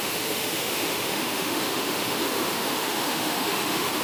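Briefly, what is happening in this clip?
Waterfall water cascading over rocks.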